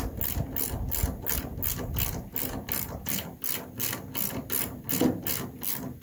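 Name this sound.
ratchet wrench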